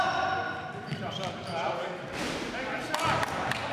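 Basketball game sounds in a gym hall: the ball bouncing on the hardwood floor, players calling out, and short high squeaks from sneakers.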